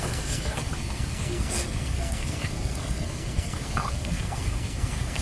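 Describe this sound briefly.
Shallow water trickling and splashing as a scoop basket is dragged through a muddy pool and lifted, water running off it. A low steady rumble sits underneath.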